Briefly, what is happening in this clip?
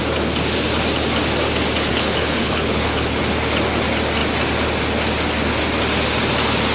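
Grain threshing machine running steadily under load, a constant low hum under an even rushing noise.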